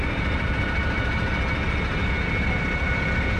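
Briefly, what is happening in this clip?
Claas Arion 650 tractor's 6.8-litre six-cylinder diesel engine running steadily while ploughing with a five-furrow reversible plough, with a steady high whine over the low engine note.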